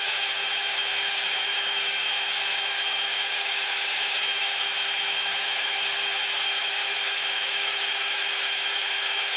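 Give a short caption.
High-speed spindle of a CNC engraving machine running steadily with a 60° engraving cutter as it engraves lettering: a constant whine in several steady tones over an even hiss.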